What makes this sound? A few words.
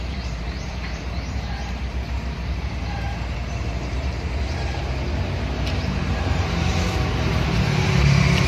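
engine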